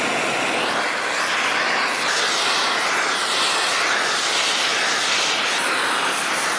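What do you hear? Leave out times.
Oxy-acetylene torch with a rosebud heating tip, turned up high, burning with a steady hiss.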